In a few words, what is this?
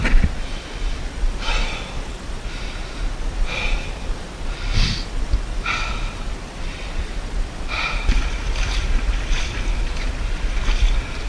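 breathing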